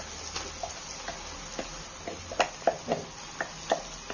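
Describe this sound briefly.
Soya chunks being stirred into sizzling masala in a pan: a cooking spoon scrapes and taps against the pan over a steady frying hiss.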